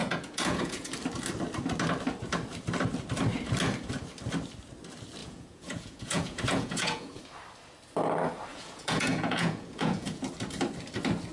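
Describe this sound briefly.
A screwdriver backing out motherboard screws in a Dell OptiPlex GX280's steel case: rapid clicks and ticks of the bit in the screw heads, with scraping and light knocks against the sheet-metal chassis. It comes in about four busy stretches with short pauses between them.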